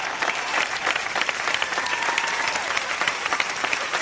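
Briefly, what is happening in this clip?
A crowd applauding, dense clapping with a few cheers mixed in.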